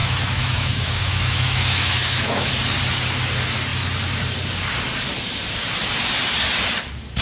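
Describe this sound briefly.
Compressed-air spray gun spraying thick polyester primer.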